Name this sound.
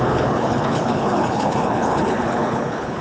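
freight train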